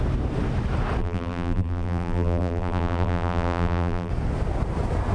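Wind rushing over and buffeting a pole-mounted camera's microphone while riding a parasail, a loud steady rumble.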